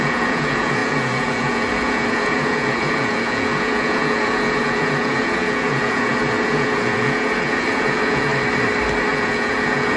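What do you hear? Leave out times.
Metal lathe running at a steady speed: an even motor hum with a few held tones, as a spinning chuck-held part is polished by hand with an abrasive pad.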